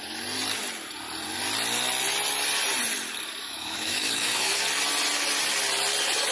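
Small underbone motorcycle's single-cylinder engine revved under load as the bike is forced up out of the river onto a gravel bank, the revs rising and falling back several times.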